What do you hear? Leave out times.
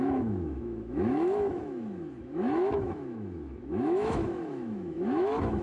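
McLaren 650S's twin-turbo V8 through an Armytrix header and titanium slip-on exhaust, idling steadily.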